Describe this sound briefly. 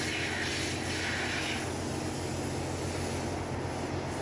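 Steady drone of ship's engine-room machinery.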